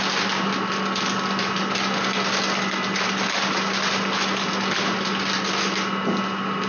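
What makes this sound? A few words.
bag sealer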